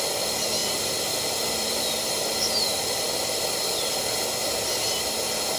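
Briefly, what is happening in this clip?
Coleman 238B pressure lantern burning with a steady hiss, with short bird chirps scattered throughout.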